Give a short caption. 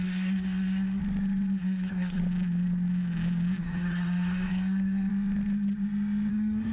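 1988 Suzuki GSX-R750J inline-four engine, heard from onboard while the bike is ridden. Its pitch rises and falls in long, repeated swells as the rider accelerates and eases off through a series of bends.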